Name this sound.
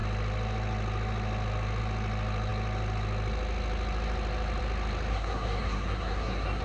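tractor engine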